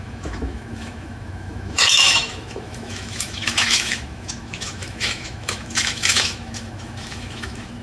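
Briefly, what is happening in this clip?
Washed collard greens being handled and put into a stainless steel pot of water.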